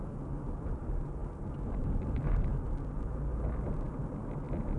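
Steady low rumble of a car driving at moderate speed: tyres on asphalt and engine, heard from the moving car, swelling slightly about two and a half seconds in.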